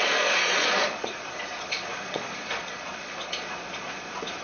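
Relay-controlled model train layout: the train's running noise cuts off about a second in, a few light, irregular clicks follow, and near the end a loud buzzing hum starts suddenly as power comes back on.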